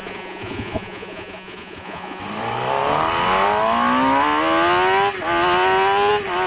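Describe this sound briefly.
Kawasaki ZX-6R inline-four racing motorcycle heard on board at high revs.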